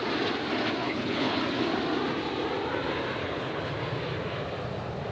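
Jet roar from a pair of F-16 Fighting Falcons flying a close formation pass, a loud steady rush of engine noise, loudest at the start and easing slightly as they pass.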